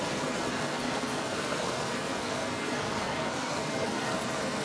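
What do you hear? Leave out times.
Steady industrial machinery noise from a hydraulic railway-wheelset press and its workshop surroundings, carrying several steady hum tones that shift in pitch a few times.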